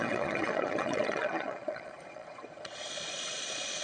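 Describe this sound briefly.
Scuba diver breathing through a regulator underwater: short hissing inhalations alternate with longer bursts of bubbling exhalation, a few slow breaths in all.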